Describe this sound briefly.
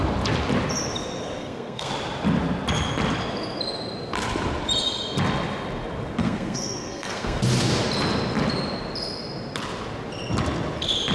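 Handball rally.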